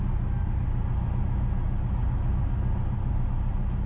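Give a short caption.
A car driving slowly on a town road: a steady low drone of engine and tyres, with several brief swells of passing sound.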